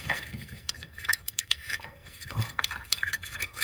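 Light, irregular metallic clicks and clinks of hydraulic lifters and their lifter tray being handled during removal from a GM 5.3-litre V8.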